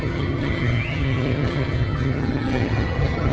Daniao, Dawu Township, 大武鄉大鳥 - Karaoke
Aboriginal tribal entrance, Holidays many residents return to the tribe, birds sound, Karaoke, traffic sound
Dawu Township, 大鳥聯外道路